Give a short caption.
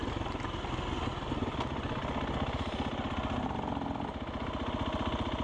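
Enduro dirt bike engine running under load on a rough off-road trail, its revs rising and falling as the rider works the throttle.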